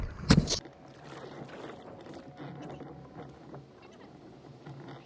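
Wind rumbling on the camera microphone of a kayak with a sharp knock about half a second in, then quieter water noise around the kayak with faint clicks.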